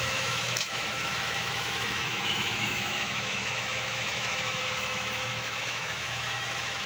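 John Deere tractor diesel engine idling steadily.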